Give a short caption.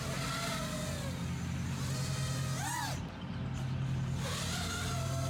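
Small quadcopter's electric motors and propellers buzzing overhead.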